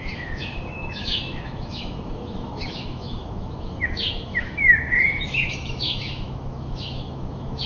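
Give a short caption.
Birds chirping and singing.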